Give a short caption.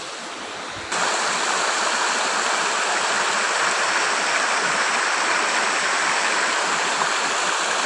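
Clear hillside stream running over bare rock slabs in small cascades.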